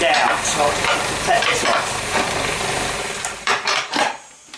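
A cutting tool scraping into softwood turning on a small improvised wood lathe: a gritty hiss with scattered clicks over the lathe's low hum. About three and a half seconds in the hum stops and the noise drops away, leaving a few knocks.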